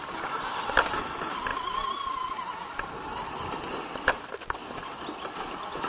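Tamiya Scania R620 RC truck's electric motor and gearbox whining steadily as it drives over sandy ground, with a wavering whine about one and a half seconds in and a few sharp clicks.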